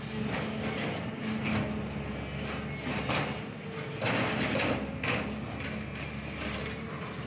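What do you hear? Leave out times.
SANY hydraulic excavator's diesel engine running steadily while it digs.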